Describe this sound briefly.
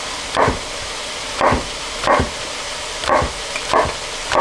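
Tap water running into a stainless steel sink while mushrooms are rinsed by hand in a container.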